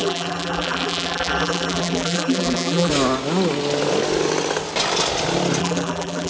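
Moped engines running near idle. One is revved in quick blips about halfway through, its pitch rising and falling two or three times.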